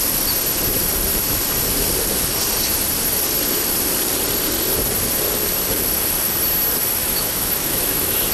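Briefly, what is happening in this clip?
Steady outdoor background noise: a low rumble and hiss with no distinct event standing out.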